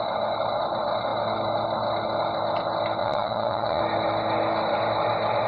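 Electric motor and gearbox of a toy RC wheel loader whirring steadily as it drives, with a steady high whine over it.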